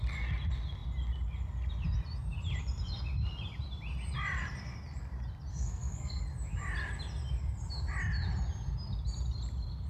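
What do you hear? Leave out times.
Wild birds singing and calling, with several short calls that sweep downward in pitch, over a steady low rumble.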